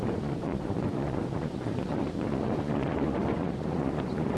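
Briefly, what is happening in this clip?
Wind buffeting the camcorder's microphone, a steady rumbling rush with gusty swells throughout.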